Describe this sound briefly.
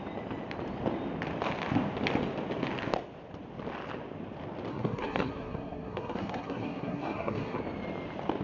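Fireworks and firecrackers going off all around at once: a constant crackle and rumble of many distant bangs.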